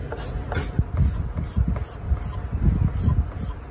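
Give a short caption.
Pastel pencil scratching across textured pastel paper in a run of quick, short strokes, drawing individual fur hairs.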